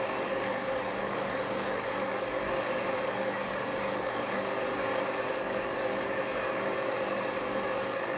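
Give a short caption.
Milling machine running at high spindle speed with a small drill bit drilling into brass: a steady machine hum with several constant tones that does not change.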